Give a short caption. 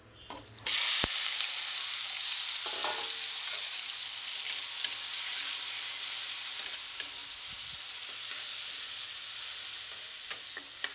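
Cubed potatoes, eggplant and green chillies frying in hot oil and spice paste in a wok, with a steady sizzle and the scrape of a spatula stirring them.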